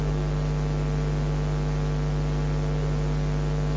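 Steady electrical mains hum on a live broadcast audio line: a low, unchanging tone with a ladder of evenly spaced overtones and a faint hiss.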